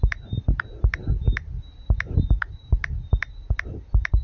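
Fingertips tapping out letters on a smartphone's touchscreen keyboard: an uneven run of soft clicks and thumps, about four or five a second, many with a brief high tick.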